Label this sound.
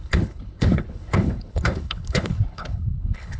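knocking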